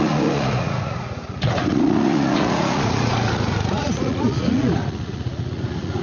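Quad bike (ATV) engines running and revving up and down at low speed, with people talking.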